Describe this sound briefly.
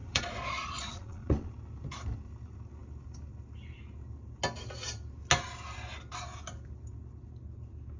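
A spoon stirring salt and black pepper into a pot of white beans: scraping in spells, with about ten sharp taps of the spoon against the pot, over a steady low hum.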